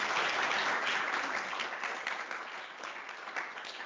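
Audience applauding, loud at first and slowly tailing off.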